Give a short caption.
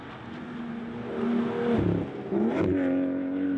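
BMW M2's turbocharged straight-six engine under hard acceleration through the gears. The engine note climbs and drops back several times with the shifts.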